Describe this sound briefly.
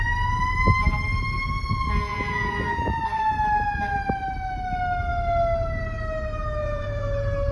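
Fire truck siren, heard from inside the cab.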